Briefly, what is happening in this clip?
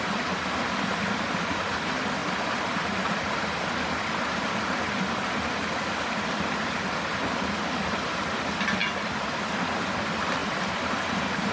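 Stream water running steadily, with a few isolated sharp snaps.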